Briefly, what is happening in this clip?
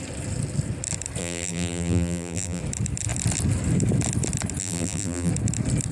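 Bicycle rolling along the road: tyre and road noise with frequent short rattling clicks from the bike, and some wind on the microphone.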